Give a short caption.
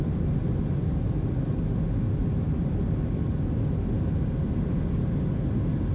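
Cabin noise of a Boeing 737-800 climbing after takeoff, heard at a window seat over the wing.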